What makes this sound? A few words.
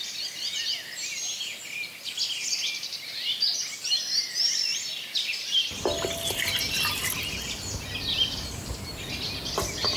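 cooking pot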